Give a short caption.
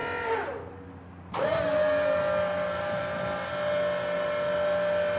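Electric drive motor of a cable boat lift running with a steady whine as it moves the lifting beams.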